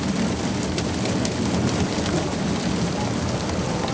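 Fishing boat under way: a steady rush of water and spray over a low engine drone.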